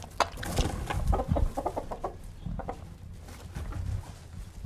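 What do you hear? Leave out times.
Roosters clucking and squawking in quick pulsed bursts, with sharp knocks between the calls.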